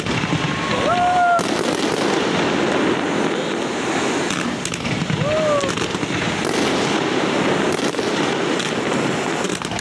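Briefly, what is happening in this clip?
A fireworks display going off.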